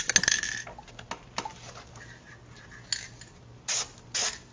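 Aerosol spray-paint can: a quick metallic rattle and clicking at the start as the can is handled and shaken, then short hisses of black spray paint sprayed through a paper stencil, in quick bursts about two a second in the last second.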